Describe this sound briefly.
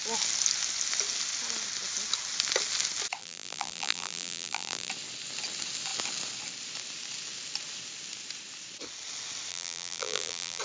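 Shrimp of the woods mushrooms frying in butter in a pan, a steady sizzle with scattered light clicks of stirring.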